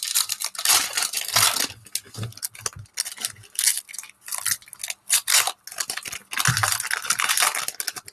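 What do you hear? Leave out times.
Foil wrappers of baseball trading-card packs being torn open and crinkled by hand, in repeated bursts of rustling with short pauses between.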